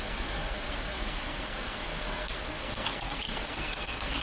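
Computer keyboard typing: a lone keystroke about halfway through, then a quick run of keystrokes near the end, over a steady low hum.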